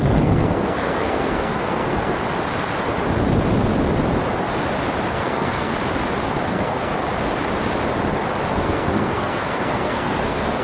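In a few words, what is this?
wind noise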